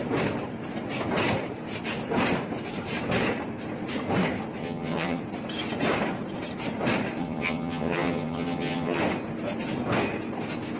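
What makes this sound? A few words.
forging hammer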